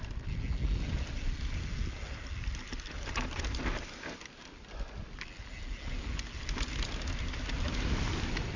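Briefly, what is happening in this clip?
Mountain bike riding down a dirt singletrack: a steady low rumble of the tyres rolling over dirt.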